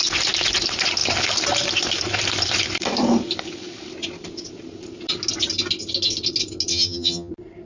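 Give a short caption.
Hot oil sizzling in a pan as finely chopped ingredients fry and are stirred with a spatula.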